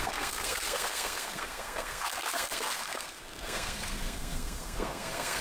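Wind and sea washing around a sailing boat in open ocean, with several short, sharp splashes.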